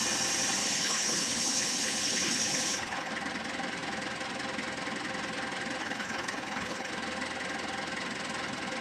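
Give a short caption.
SYZG wheel loader's diesel engine idling steadily after servicing.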